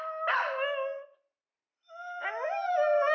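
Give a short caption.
A Doberman howling.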